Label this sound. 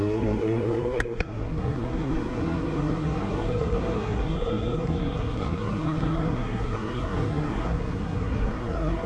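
motorcycle engine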